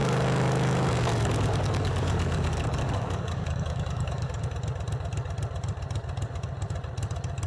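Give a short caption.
Craftsman garden tractor's Kohler Command CV20S V-twin engine running steadily at speed.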